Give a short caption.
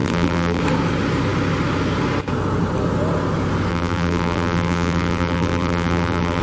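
John Deere utility tractor's diesel engine running steadily at low speed while it tows a utility trailer.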